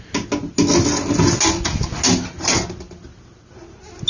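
Keys jangling on a ring while a key is worked in the lock of a Simplex 4004 fire alarm panel's metal cabinet door and the door is opened: a quick run of metallic clicks and rattles that stops about three seconds in.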